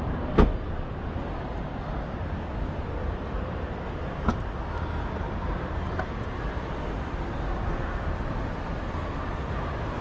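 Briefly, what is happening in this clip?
Steady background noise of a busy motor-show hall.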